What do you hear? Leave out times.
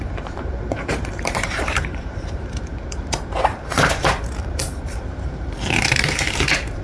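Pages of a hardcover comic book being turned by hand: soft paper rustling.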